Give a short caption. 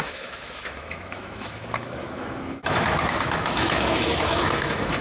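Skateboard tricks.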